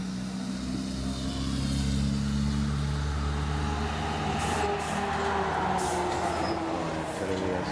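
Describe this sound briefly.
A large engine running steadily, its pitch slowly rising and falling, with voices underneath.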